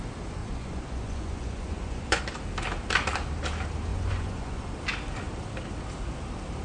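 Light clicks and taps of a cat's paw batting at a plastic ring toy with a felt pad: a quick cluster about two to three and a half seconds in, and two more around five seconds, over a low steady hum.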